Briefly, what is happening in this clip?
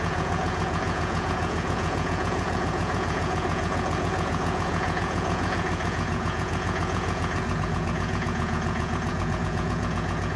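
Mercedes OM606 straight-six turbo diesel in a mini-puller, idling steadily with an even pulse.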